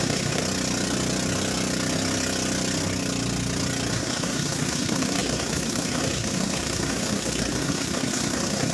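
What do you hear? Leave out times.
Small outrigger boat's engine running steadily under way, with water spray hissing against the hull.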